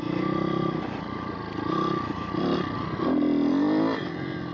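Pit bike's single-cylinder four-stroke engine running under throttle as it is ridden, its pitch dipping about two and a half seconds in, then revving up higher and louder before dropping off about four seconds in.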